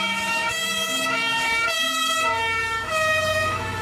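German fire engine's two-tone siren (Martinshorn) on an Iveco turntable-ladder truck, switching between a high and a low note about every half second, with a low rumble underneath.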